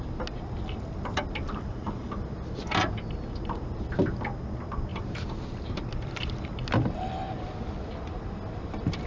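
A few sharp knocks and clicks against the jon boat, three of them louder and spread a second or more apart, over a steady low rumble.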